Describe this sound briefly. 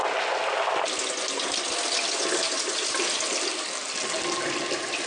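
Water sounds.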